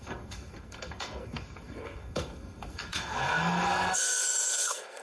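A few light clicks and taps from handling small plastic parts, then an electric heat gun runs with a steady blowing whine for about a second and a half before it is switched off, warming the end of black poly irrigation tubing.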